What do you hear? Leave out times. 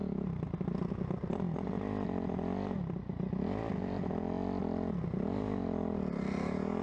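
2007 Kawasaki KX250F's single-cylinder four-stroke engine under way, revving up and dropping back again and again as it is throttled and shifted.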